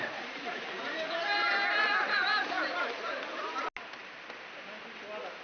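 Footballers' voices calling out during a training drill, with several voices shouting together about two seconds in, over a steady outdoor hiss. The sound drops out abruptly about four seconds in, then only the hiss and faint calls go on.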